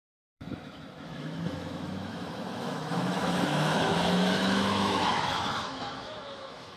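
Ford 6.4 Powerstroke twin-turbo V8 diesel, with relocated exhaust and an aftermarket tune, pulling past. The sound starts about half a second in, rises slightly in pitch and grows loudest midway, then fades as the truck moves away.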